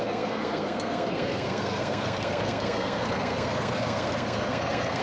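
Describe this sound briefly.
Diesel engine of a xe cày farm truck laden with cassava, running steadily.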